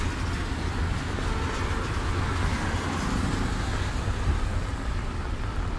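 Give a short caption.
Rain falling on a wet street with traffic.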